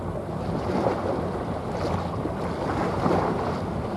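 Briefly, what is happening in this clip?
Waterside ambience.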